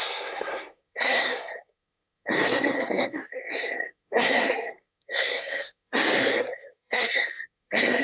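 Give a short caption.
A woman breathing hard while exercising.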